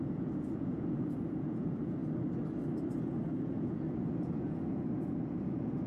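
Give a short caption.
Steady cabin noise of a Boeing 737-800 in cruise, heard inside the cabin at a window seat: an even, low rush of airflow and the CFM56-7B jet engines that holds constant throughout.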